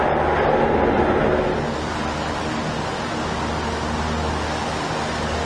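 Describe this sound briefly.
US Navy LCAC hovercraft's gas-turbine engines, lift fans and large shrouded propellers running in a steady drone with a rush of air, as the craft comes ashore on its air cushion.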